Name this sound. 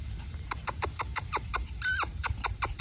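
puppy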